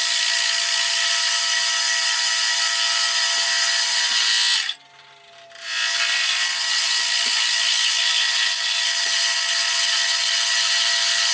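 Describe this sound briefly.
Small metal lathe turning a forged damascus steel bar, the cutting tool taking down its diameter: a steady whirring hiss with a faint even whine.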